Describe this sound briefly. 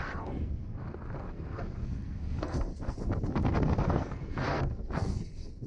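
Wind buffeting an action-camera microphone as a snowboard rides through deep powder snow.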